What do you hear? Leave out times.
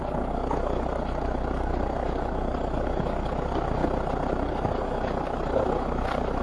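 City bus engine idling, heard from inside the passenger cabin as a steady sound with faint, indistinct voices.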